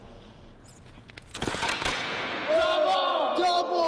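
Carbon-fibre frame skateboard popped and landing on a concrete floor: a quick clatter of several knocks about one and a half seconds in. Excited yelling from several people follows.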